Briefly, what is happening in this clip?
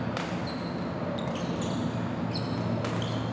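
Badminton play: sharp racket strikes on the shuttlecock and short sneaker squeaks on the court mats, scattered irregularly over a steady low hum.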